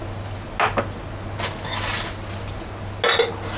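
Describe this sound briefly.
Onions sizzling in hot oil in a stainless saucepan as coconut milk is poured in.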